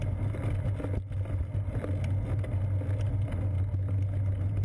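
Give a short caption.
Wind and road vibration picked up by a seat-post-mounted GoPro Hero 2 in its housing on a moving bicycle: a loud, steady low drone, with small knocks as the tyres roll over bumps and joints in the concrete sidewalk.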